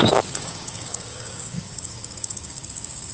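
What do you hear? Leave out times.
Insects trilling steadily at a high pitch.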